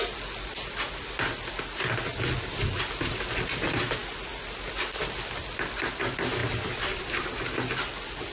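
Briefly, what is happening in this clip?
Small screwdriver unscrewing the tiny screws that hold a Dell Latitude E7250 laptop keyboard: faint, irregular light clicks and taps of metal and plastic.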